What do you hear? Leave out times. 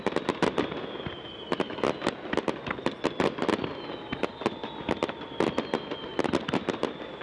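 Aerial fireworks display: a dense, unbroken barrage of shell bursts and bangs.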